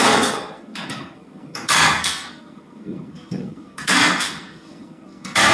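Four loud knocks, about one every one and a half to two seconds, each ringing on and echoing in the bare concrete interior of a swiftlet house while construction work goes on inside; a fainter knock falls between the second and third.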